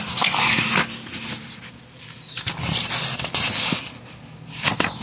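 Pages of a paperback book being turned and handled: paper rustling and flapping in three bursts, with a few sharp crisp snaps.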